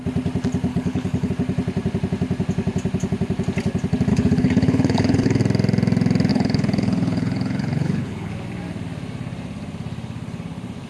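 Diesel engine of a container sidelifter truck running with a rhythmic idle beat, then speeding up and running louder from about four seconds in, with a faint high whine, as the side-lift hydraulics are brought into use. It drops back to a quieter idle about eight seconds in.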